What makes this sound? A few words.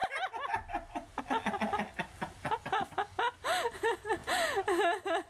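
laughter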